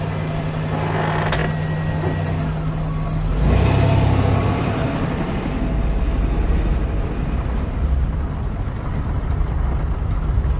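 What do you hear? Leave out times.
Car engine starting and running.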